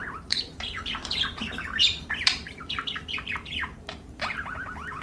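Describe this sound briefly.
Pet budgerigars warbling and chattering: a near-continuous run of quick chirps, squeaks and clicks, with a couple of short pauses.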